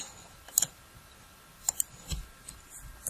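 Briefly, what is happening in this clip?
Computer mouse clicks and keyboard keystrokes, about a dozen sharp clicks at uneven intervals.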